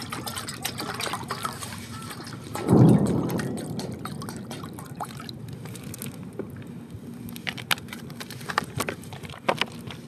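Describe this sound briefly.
Aluminium Trangia camp cookware clinking and ringing briefly as the pots are lifted and set down.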